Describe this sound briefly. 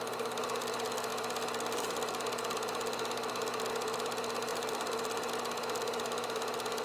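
Home-movie film projector running steadily, its motor and film mechanism making a continuous mechanical whir.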